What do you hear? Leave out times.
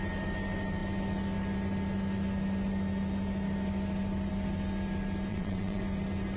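Helicopter engine and rotor noise heard from inside the cabin in flight: a loud, steady drone with a constant low hum and a fainter high whine.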